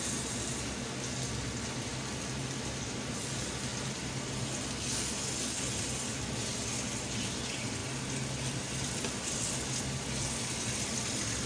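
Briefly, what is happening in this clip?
Chicken breasts sizzling steadily in a frying pan as the juices they released cook off in the oil, with a steady low hum underneath.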